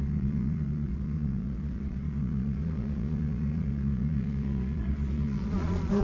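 Quadcopter drone rotors buzzing with a steady low hum. About five and a half seconds in there is a short wavering noise that ends in a bump.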